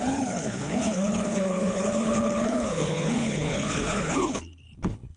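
6S FPV racing quadcopter's motors and propellers whining, the pitch wavering up and down with throttle, heard through the onboard camera's microphone. About three-quarters of the way through the whine cuts off, followed by a few short knocks as the quad comes down in the grass.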